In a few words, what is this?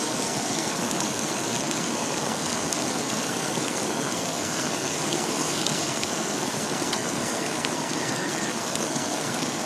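sizzling food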